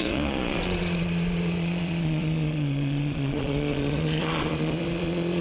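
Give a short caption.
Kawasaki Z1000's inline-four engine heard from onboard under track riding.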